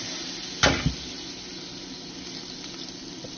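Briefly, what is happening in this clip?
Shallow water simmering and sizzling around a piece of sausage in a stainless wok, a steady hiss.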